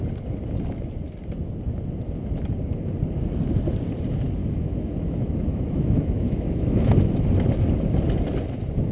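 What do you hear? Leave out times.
Mountain bike descending at speed: wind buffeting the GoPro Hero 2's microphone over the rumble of tyres on a dirt forest trail. The bike rattles over bumps, with a few sharp clicks and knocks.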